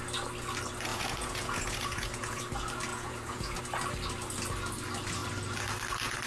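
Aerosol can of gloss black spray paint hissing in a steady spray. Near the end comes a brief run of rattling clicks, the can's mixing ball as it is shaken.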